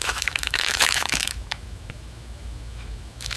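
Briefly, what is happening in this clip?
Snack-bar wrapper being torn open and crinkled by hand.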